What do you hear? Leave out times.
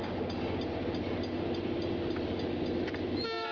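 Freight cars rolling past on the rails, with a rapid clickety-clack of wheels over rail joints.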